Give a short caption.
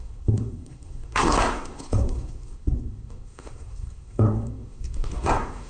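A deck of tarot cards being shuffled and handled: a handful of separate rustling swishes and taps.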